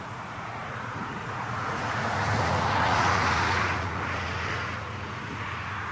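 A vehicle passing at a distance, its road noise swelling to a peak about two and a half seconds in and then fading, over a steady outdoor hiss.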